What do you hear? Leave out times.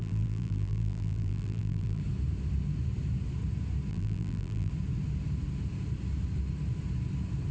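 Cabin noise of a turboprop airliner on its descent to land: the engine and propeller make a loud, steady low drone with a thin constant high tone running above it.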